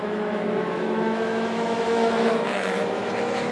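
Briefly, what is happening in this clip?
Several mini stock race cars running laps on a dirt oval, their engine notes rising and falling as they go around the turns.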